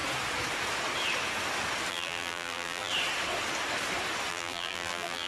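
Steady rain falling, with a bird giving short high chirps that slide down in pitch, about one a second. A single light knock about four and a half seconds in.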